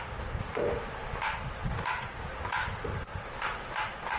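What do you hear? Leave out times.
A knife slicing ivy gourds (tindora) into thin rounds against a cutting board.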